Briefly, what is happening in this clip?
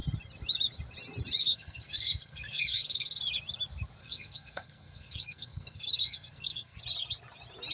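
Lesser whistling ducks calling.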